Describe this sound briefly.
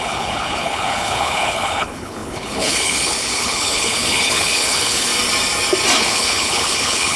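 Small steam tram locomotive hissing steam steadily, with three sharp knocks.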